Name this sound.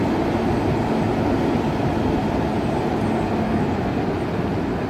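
truck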